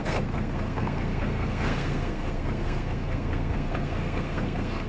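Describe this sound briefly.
Motorboat engine running at a steady pitch under a hiss of wind and water.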